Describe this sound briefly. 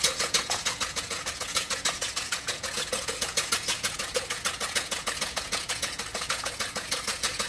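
Wire whisk beating two raw eggs in a mixing bowl, its wires clicking against the bowl in a rapid, even rhythm.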